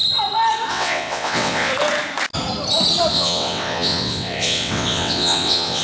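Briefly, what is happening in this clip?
Basketball being dribbled and bounced on a gymnasium hardwood court during a game, mixed with players' voices in the echoing hall.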